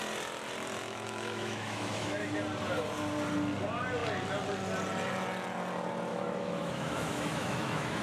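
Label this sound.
race car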